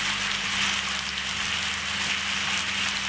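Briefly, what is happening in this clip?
Hot oil sizzling steadily under a seasoned lamb joint searing in a frying pan, with a steady low hum beneath.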